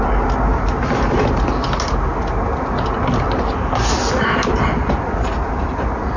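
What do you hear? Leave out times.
Light, scattered clicks and taps of small plastic model-kit parts being handled and fitted.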